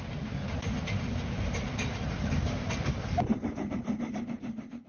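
Steam locomotives working under steam with their exhaust beats. First comes the standard-gauge 2-10-2 tank engine 95 027. After a cut about three and a half seconds in, a Harz narrow-gauge steam locomotive follows with a more even run of beats. The sound cuts off abruptly near the end.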